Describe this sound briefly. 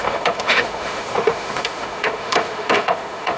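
Plastic connectors and wiring harnesses clicking and rattling as hands work behind a truck's dash, plugging a power adapter lead into the cigarette lighter's wiring plug.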